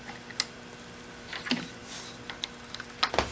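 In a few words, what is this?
handling noise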